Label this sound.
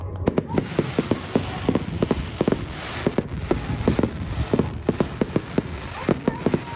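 fireworks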